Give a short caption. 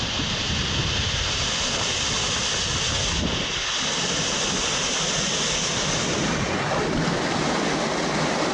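Rushing water of a small rocky mountain stream tumbling over boulders, a steady even hiss.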